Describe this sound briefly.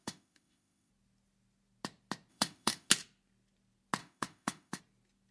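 Rubber-tipped mallet tapping the roll pin back into an AR-15 carbine buffer (Geissele Super 42) held in an armorer's block.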